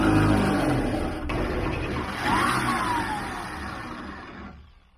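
Power drill running under load, boring a hole through the van's sheet-metal frame for a plusnut. About two and a half seconds in, a brief squeal falls in pitch, and the drill winds down near the end.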